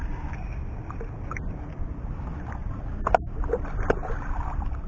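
Shallow lake water sloshing and splashing around the legs of someone wading and working a metal sand scoop, over a steady low rumble. Two sharp knocks come about three and four seconds in.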